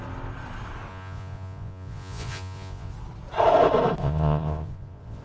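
Car engine heard from inside the cabin as the car drifts on a snow-covered track, running steadily under load. About three seconds in it revs hard, loud for about a second, then drops back.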